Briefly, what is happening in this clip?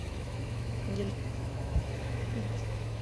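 Honda City sedan's engine running at low speed as the car creeps past close by.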